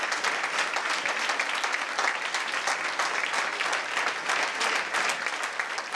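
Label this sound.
applause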